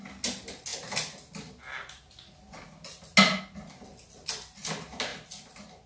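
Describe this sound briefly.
Irregular clicks, knocks and light rattles of quaker parrots playing on a wooden play stand, their beaks and feet knocking the wood and hanging toys.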